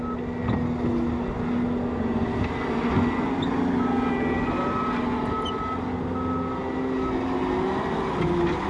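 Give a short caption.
John Deere compact track loader's diesel engine running steadily under load while it works dirt.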